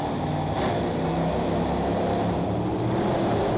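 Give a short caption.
Monster truck engines running loudly and revving, their pitch rising and falling.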